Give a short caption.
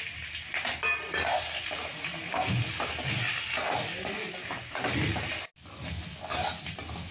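Whole tomatoes and chopped coconut hit a kadai of frying spices, dals and shallots, which sizzle in a little oil while a perforated steel spoon stirs and scrapes them against the metal pan in irregular strokes.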